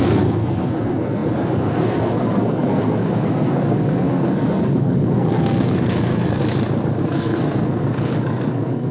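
Southern Region diesel-electric multiple unit running past, a steady engine rumble mixed with wheel and rail noise that begins suddenly.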